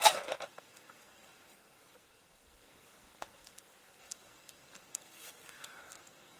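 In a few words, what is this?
rustling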